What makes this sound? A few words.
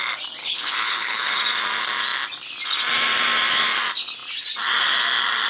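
parrot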